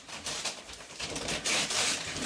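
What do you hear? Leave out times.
Gift wrapping paper being torn and crumpled off a parcel: a series of loud, irregular ripping and rustling bursts.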